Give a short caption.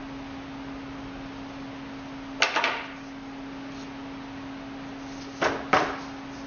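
Drilled plywood boards knocking against each other and the workbench as they are handled and stacked.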